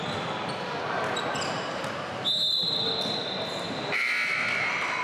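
Basketball game sounds in a gymnasium: the ball bouncing on the hardwood and brief sneaker squeaks over a steady crowd murmur. A longer high-pitched squeal starts about halfway through and holds for a couple of seconds.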